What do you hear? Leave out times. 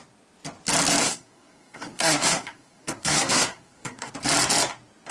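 Ratchet wrench with a socket on an extension tightening the nuts of a fuel pump access cover.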